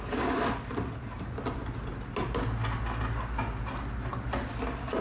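Pleated humidifier filter sliding down into a plastic tank with a brief scraping rustle, followed by a few light, sharp plastic clicks and taps as it is pushed into place.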